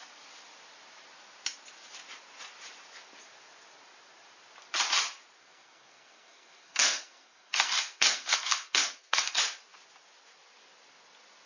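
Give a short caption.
Airsoft pump-action shotgun being worked by hand: sharp mechanical clacks and snaps in irregular groups.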